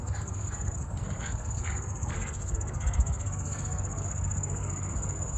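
A steady, high-pitched pulsing trill of crickets, a summer insect chorus, over a faint low rumble.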